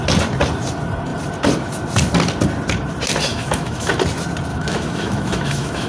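Irregular slaps and scuffs from a barefoot sparring bout on concrete: feet shuffling and blows landing, with the sharpest slap about one and a half seconds in.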